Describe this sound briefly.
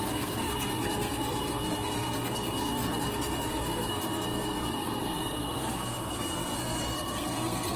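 Podiatry electric nail drill running steadily with a high whine, its sanding burr grinding down a thickened, crusty fungal toenail with a continuous rasp.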